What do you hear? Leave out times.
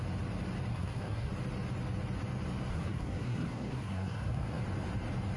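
Steady drone of an Ashok Leyland 180 HP truck's diesel engine and road noise, heard from inside the cab while cruising on the highway.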